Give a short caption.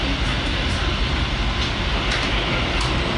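Danhai light rail tram running slowly, heard from inside its front cabin.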